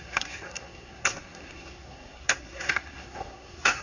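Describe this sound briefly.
Steel shovel scraping into a heap of loose red soil and tipping it out, a string of about ten short scrapes and thuds, some in quick pairs.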